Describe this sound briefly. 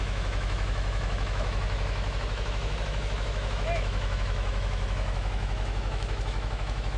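Thaco truck's diesel engine running steadily under load as it hauls an overloaded stack of acacia logs over rough ground.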